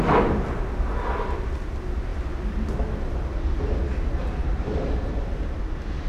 Paul-Thiede Ufer, Mitte, Berlin, Germany - rubbish site with constructions all around
spoken words, construction works, river Spree in dark blue brown with few unhealthy pale gray foam islands floating slowly, along with fallen dry leaves of early autumn ...
Sonopoetic paths Berlin